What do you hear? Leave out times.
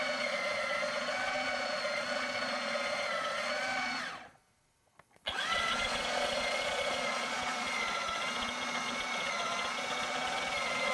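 Small electric motor driving the plastic gear train, crankshaft and pistons of a clear BMW R90S model engine kit: a steady high whir whose pitch wavers slightly and regularly.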